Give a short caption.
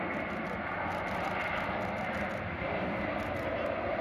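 Twin-engine widebody jet airliner's engines at takeoff thrust through the takeoff roll and liftoff.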